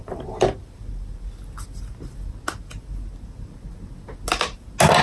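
A few scattered clicks and short rustling knocks from makeup being handled: a blush brush and palette picked up, tapped and set down. The loudest two come close together about four and a half seconds in.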